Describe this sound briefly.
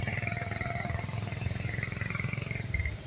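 A steady, high-pitched chorus of insects in the surrounding vegetation, unbroken throughout.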